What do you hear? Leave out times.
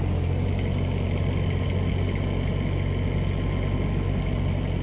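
Diesel engines running steadily, from a Doosan DX19 mini excavator and an Iveco Daily truck working close by.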